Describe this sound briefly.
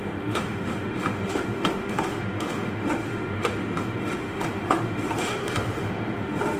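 A metal spoon scraping and knocking irregularly against a steel pot while stirring semolina roasting in oil for suji halwa, with a few sharper knocks. The stirring is kept up continuously so the semolina does not form lumps.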